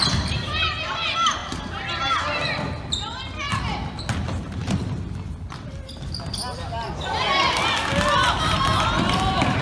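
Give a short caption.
Basketball being dribbled on a hardwood gym floor during a game, with players' and spectators' voices calling out.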